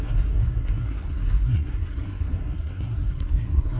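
Wind rumbling on a bicycle-mounted action camera's microphone while riding, with steady tyre noise from rolling over snow-dusted brick pavers.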